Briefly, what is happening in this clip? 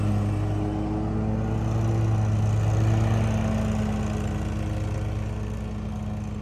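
Exmark commercial mower engines.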